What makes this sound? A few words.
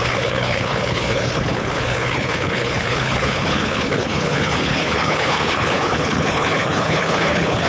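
tractor engine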